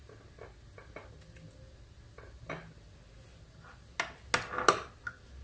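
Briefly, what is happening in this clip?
Metal spoon tapping and scraping as dollops of thick cream (qishta) are scooped from a tub and dropped onto milk-soaked pastry in a glass baking dish: scattered soft clicks.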